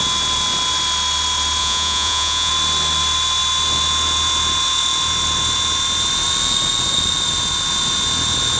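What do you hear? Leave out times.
WLToys V912 RC helicopter's electric motors and rotor, heard close up from its own onboard camera: a steady high whine that drifts slightly up and down with throttle.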